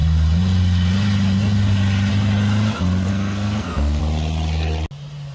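Off-road 4x4's engine revving hard on a loose-stone climb, its note stepping up and down with a few brief dips. Near the end it cuts suddenly to a quieter, lower, steady engine note.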